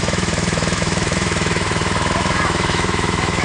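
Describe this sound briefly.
Small gasoline engine running steadily, driving a grinding mill that grinds sesame seeds fed from its hopper.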